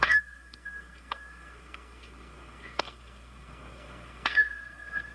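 Metal softball bat striking a ball twice, about four seconds apart, each hit a sharp ping that rings on for about a second, with a few fainter knocks in between.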